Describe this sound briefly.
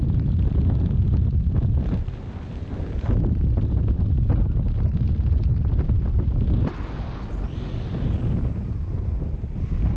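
Airflow buffeting an action camera's microphone during a descent under an open parachute canopy.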